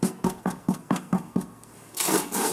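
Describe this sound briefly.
A long knife sawing through a crusty loaf of freshly baked bread in quick back-and-forth strokes, rasping through the crust.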